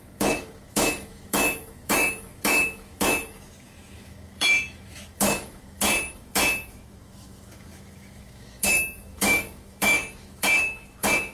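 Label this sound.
blacksmith hammer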